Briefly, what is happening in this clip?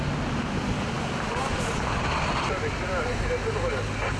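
Highway traffic passing.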